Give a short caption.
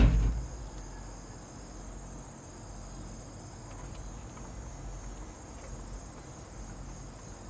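Suspended cantilever patio umbrella being folded down.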